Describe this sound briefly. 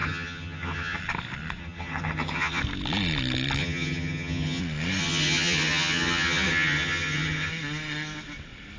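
Motocross dirt bikes passing on the track, their engines revving up and down through the gears.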